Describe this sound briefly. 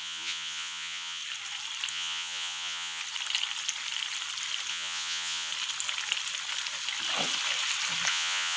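Sliced onions, shallots and chilies sizzling in hot oil in a pan, with a steady hiss.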